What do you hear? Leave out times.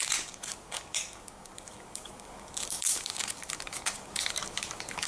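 Irregular small clicks and crinkles of plastic film being peeled off a Nubia Alpha wearable smartwatch while it is handled in the fingers.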